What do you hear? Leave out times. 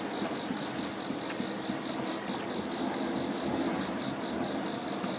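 Insects chirping: a steady high-pitched hum with an even, pulsing trill just below it.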